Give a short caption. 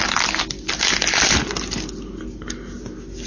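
Foil wrapper of a trading-card pack being torn open and crinkled.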